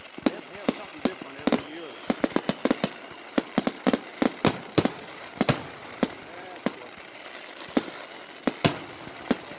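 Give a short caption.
Aerial fireworks going off.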